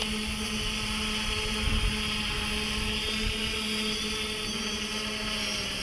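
FIMI X8 SE quadcopter's propellers humming steadily in flight, over a low uneven rumble.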